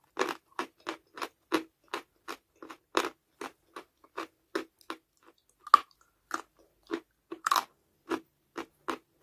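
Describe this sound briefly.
Chalky clay being bitten and chewed.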